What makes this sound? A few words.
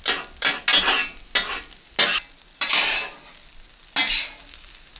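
griddle spatula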